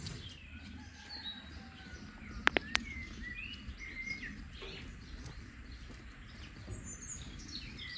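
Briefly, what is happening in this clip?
Scattered short knocks and clatters of vegetables and garlic cloves being dropped into a ceramic bowl, with birds chirping faintly in the background.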